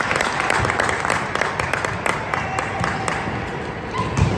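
Hand clapping, about four sharp claps a second, that thins out and stops after about three seconds. A low thump comes near the end.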